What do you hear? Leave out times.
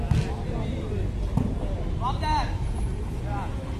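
A volleyball being struck several times in a rally: sharp slaps of hands and arms on the ball.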